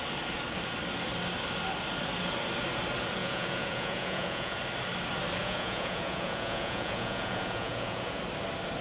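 Wall-mounted air conditioner units running: a steady whirring noise with a low hum, unbroken throughout.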